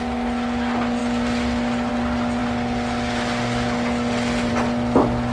The garage door being open and close.
close, Garage, door, open